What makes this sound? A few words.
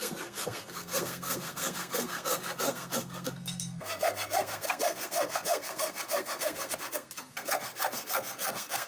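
hand saw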